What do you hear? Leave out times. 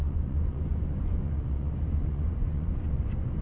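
Steady low rumble of a high-speed train running.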